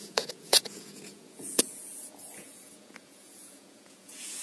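Handling noise from a phone moved about in a wall ventilation opening. Sharp clicks and knocks come about half a second, one second and one and a half seconds in, then a few fainter ticks and a soft rustle near the end.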